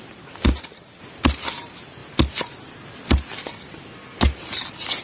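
Small hand pick-mattock chopping into grassy turf and soil: six sharp blows, about one a second.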